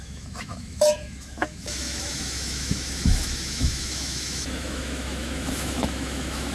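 Water poured from a plastic bottle into a metal camping kettle: a steady stream splashing for several seconds, with a couple of low knocks as the bottle and kettle are handled. It is preceded by a single sharp click about half a second in.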